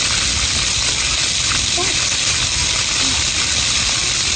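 Ground-level splash-pad fountain jets spraying and splattering onto wet brick paving: a steady hiss of falling water.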